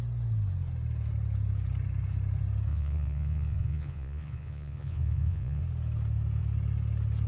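Diesel tractor engine labouring close by at low speed on a dirt track. Its engine speed rises shortly after the start, falls about three and a half seconds in and picks up again a little later.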